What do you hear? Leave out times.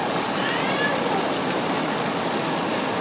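Steady rain falling.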